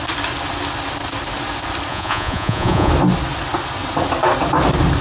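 Samosas of raw pastry shallow-frying in oil in a pan on low heat, the oil sizzling steadily with fine crackling, and a few louder pops in the second half.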